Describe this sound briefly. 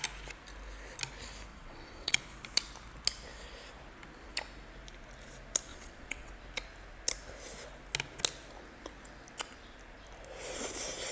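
Close-up eating sounds: wet mouth clicks and chewing on spicy noodles and roti, with chopsticks clicking.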